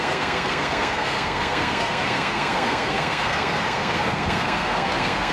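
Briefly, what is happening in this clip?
A rail vehicle running along the track.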